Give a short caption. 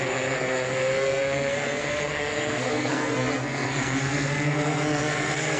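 Several winged micro sprint cars racing on a dirt oval, their small high-revving engines screaming at full throttle. The engine pitch rises and falls again and again as the cars come off the turns, down the straights and past the stands, lap after lap.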